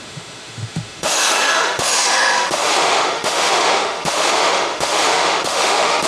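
Kahr CT9 9mm semi-automatic pistol fired eight times at a steady pace, about one shot every three-quarters of a second, starting a little over a second in. Each shot is followed by a short echo.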